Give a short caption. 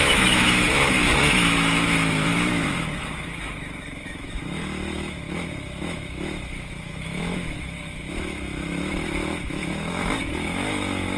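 Off-road motorcycle engines revving.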